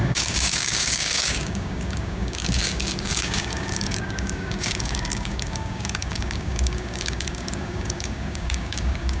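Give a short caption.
Macaron shells, parchment paper and a piping bag being handled.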